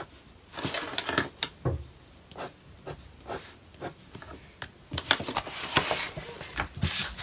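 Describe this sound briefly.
Fine-tip pen scratching across drawing paper in quick short strokes, coming in several clusters.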